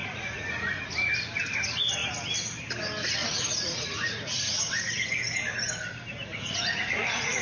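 Many caged orange-headed thrushes (anis merah) singing at once in a songbird contest: a dense, continuous tangle of overlapping whistles, chirps and quick sliding notes.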